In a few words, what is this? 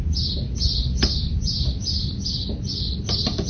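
bird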